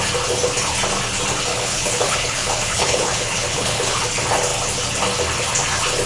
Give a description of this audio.
small microphoms in the well near old hydroelectric power station